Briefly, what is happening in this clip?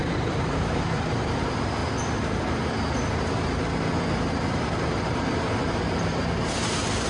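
R68-series New York subway train standing at the platform with a steady electrical hum.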